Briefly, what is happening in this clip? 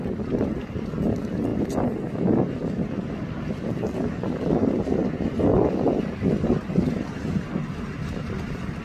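Wind buffeting the microphone over a steady low rumble of open-air harbour ambience, in irregular gusts.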